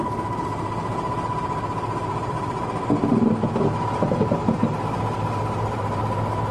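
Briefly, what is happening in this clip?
BR Class 14 diesel-hydraulic shunter's Paxman Ventura V6 diesel engine running as the locomotive passes, with a steady whine underneath.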